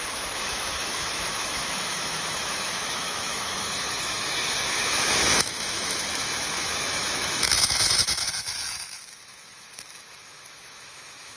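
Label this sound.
sprinkler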